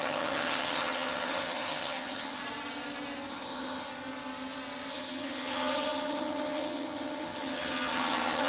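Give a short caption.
Drone propellers buzzing in a flyby, the pitch wavering up and down as the motors change speed.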